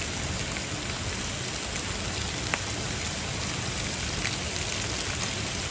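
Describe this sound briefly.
Steady rain-like hiss from the flowing river and meat frying in a pan on a portable gas stove, with a few sharp taps of a knife on a plastic cutting board.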